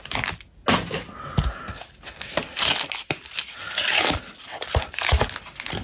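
Pokémon booster pack wrappers being torn open and crinkled by hand, in short irregular bursts of rustling with a few sharp crackles.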